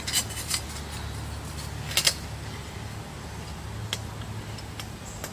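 Light metallic clicks and clinks of a thin perforated stainless-steel grill sheet being handled as its stakes are fitted into its holes, with a close pair of clinks a little over one and a half seconds in.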